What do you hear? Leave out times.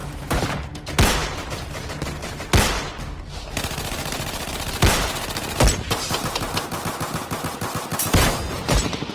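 Gunfire in a shootout: about nine loud single shots spread out.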